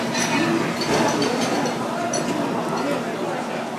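Restaurant dining-room background: a murmur of other diners' chatter with a few light clinks of tableware.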